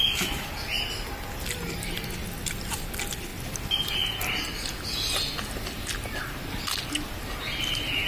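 Birds calling in short, high notes that come in small groups every second or so, with scattered sharp clicks of eating from steel plates, one louder click about six and a half seconds in.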